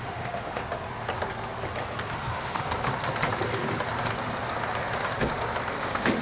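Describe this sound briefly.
Hornby OO-gauge HST model train running along model railway track under DCC power: a steady running whirr with irregular small clicks from the wheels on the track, growing louder as the train approaches.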